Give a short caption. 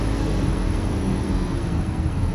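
A steady mechanical hum with one constant tone under it, like motor-vehicle or machinery noise.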